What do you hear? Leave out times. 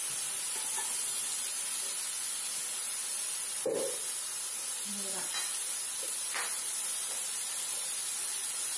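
Mushrooms, garlic and canned tuna sizzling in oil in a nonstick wok, stirred with a wooden spatula.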